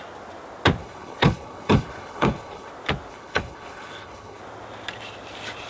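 A fist knocking on a wooden window sill: six knocks about half a second apart, the first four loud and the last two softer.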